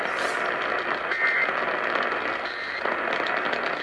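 AM radio tuned to 1130 kHz on a weak signal, putting out steady static hiss with crackle. A brief faint whistle comes through about one and a half seconds in.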